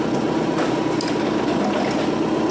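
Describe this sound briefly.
Caterpillar propane forklift engine running steadily while it lifts and loads pallets of wooden crates, with a few sharp knocks along the way.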